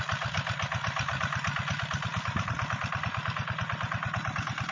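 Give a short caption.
Two-wheel hand tractor's single-cylinder diesel engine running steadily as it pulls a planting implement through tilled soil, with a fast, even beat of firing strokes.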